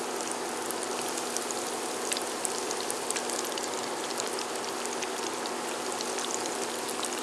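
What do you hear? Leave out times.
Cornstarch-and-egg-white-coated chicken wings deep-frying in oil at about 325°F, the lower-temperature first stage of the fry: a steady, dense sizzle with many small crackles and pops scattered through it.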